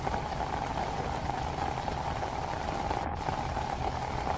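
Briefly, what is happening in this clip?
Steady heavy rain pouring through forest, a continuous hiss with a low rumble and an even mid-pitched hum running through it.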